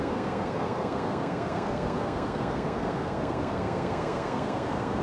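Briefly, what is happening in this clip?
Steady rushing of the flood-high New River, an even noise that sounds like a distant train.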